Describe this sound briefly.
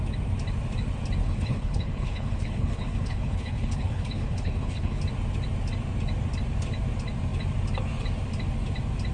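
Semi-truck's diesel engine idling in the cab, stopped at a light, with the left turn signal ticking steadily over the low engine rumble.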